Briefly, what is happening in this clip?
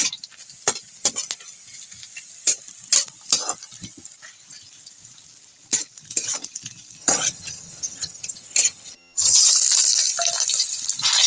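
Scattered clicks and knocks of steel bowls and utensils being handled.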